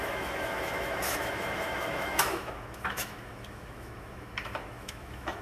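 Takisawa TSL-1000 D gear-head engine lathe running with a steady whir. About two seconds in, a sharp click as the spindle is switched off, and the higher whine drops away, leaving a low hum with a few lighter clicks and knocks.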